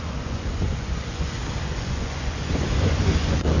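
Wind buffeting the microphone of a moving scooter over a low rumble of engine and traffic noise, growing a little louder near the end.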